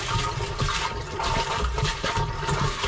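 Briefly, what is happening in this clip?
Water splashing and sloshing inside a front-loading washing machine's drum, heard from within the drum, with many small splashes.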